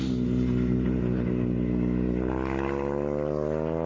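Nembo 32 motorcycle's inverted engine running, steady at first, then climbing slowly in pitch through the second half as the revs rise.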